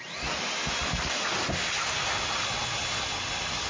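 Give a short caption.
Canister vacuum cleaner running with a steady motor hiss.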